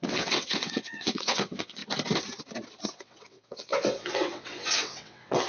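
Scissors cutting along packing tape on a cardboard box, a quick run of snips and crackles. After a short pause, cardboard flaps are folded back and plastic wrapping rustles.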